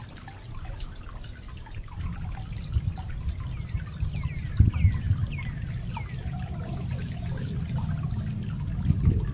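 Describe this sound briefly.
Water trickling softly.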